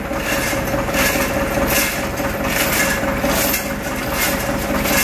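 A machine running steadily with a constant hum and repeated short pulses of hiss.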